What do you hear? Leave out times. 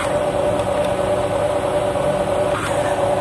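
Small electric motors and gearboxes of a Huina 1550 radio-controlled excavator whining as its upper body swings round.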